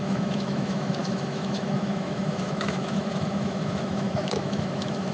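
Light paper rustling and small taps as napkin-covered index cards are handled on a tabletop, with a sharper click about four seconds in.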